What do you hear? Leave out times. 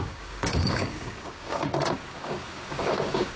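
Pieces of scrap metal and a long pipe being handled in a ute tray: irregular knocks and clinks.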